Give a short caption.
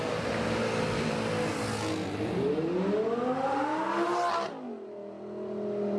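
Tuned Audi R8 V10 with a Per4mance exhaust revving in repeated blips, the engine note climbing and dropping several times with steadier running in between.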